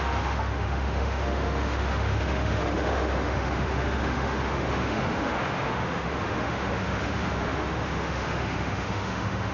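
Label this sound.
machine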